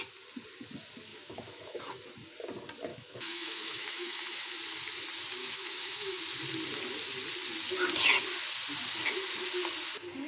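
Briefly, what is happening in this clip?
Chopped onions, green chillies and turmeric frying in oil in an iron kadai: a steady sizzle, with a metal spatula scraping and clinking against the pan.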